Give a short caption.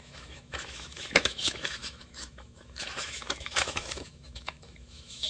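Paper pages of a picture book being handled and turned.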